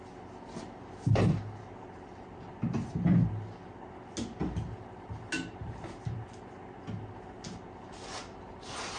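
Metal garden pruners clattering and knocking on a tabletop as they are flipped over by hand: a string of uneven knocks, the loudest about a second in.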